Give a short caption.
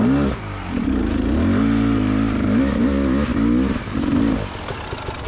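Beta enduro dirt bike's engine recorded from the rider's onboard camera, its revs rising and falling constantly as it is ridden over rough trail, with clatter from the bike.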